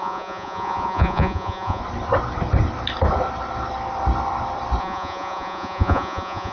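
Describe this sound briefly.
Irregular clicks and soft knocks from a computer mouse being clicked and scrolled on a desk.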